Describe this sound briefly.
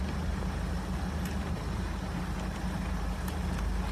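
Boat engine running steadily at slow trolling speed, a constant low rumble.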